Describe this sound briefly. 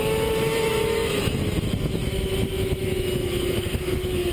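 Sport motorcycle's engine at racing pace, recorded on board: the engine note climbs and sinks through the corners and drops suddenly at several gear changes, over a constant rush of wind on the microphone.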